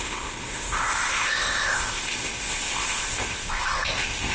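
A cat meowing: one long rising-and-falling meow about a second in, then a shorter rising meow near the end, with a brief click just before it.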